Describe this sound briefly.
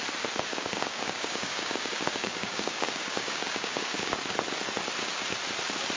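Fireworks display: a rapid, irregular run of shell bursts and pops.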